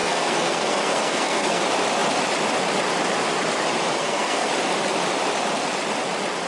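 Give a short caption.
Mountain creek water rushing over boulders.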